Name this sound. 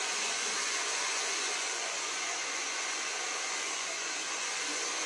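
hair dryer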